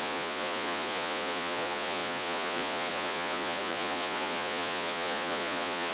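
Small mountain brook running steadily over a rocky cascade: an even, unbroken rush of water.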